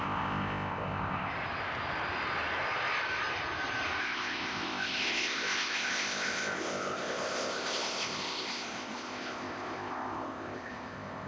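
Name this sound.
jet engine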